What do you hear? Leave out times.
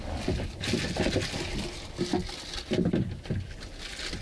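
Irregular knocks and thumps of hands handling fishing gear against a small wooden boat, with bursts of hiss.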